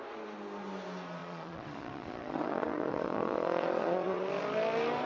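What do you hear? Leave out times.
Racing motorcycles at speed on a road circuit, several engines overlapping, their pitch rising and falling again and again as they accelerate and pass.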